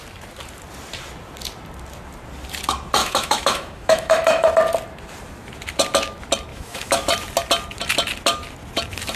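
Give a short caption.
Metal clinking and scraping from a tin can of cat food on a concrete floor.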